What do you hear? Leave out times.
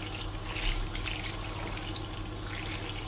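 Spatula stirring thick, creamy macaroni and cheese in a pan: faint, wet squelching and scraping strokes, coming at an uneven pace, over a steady low hum.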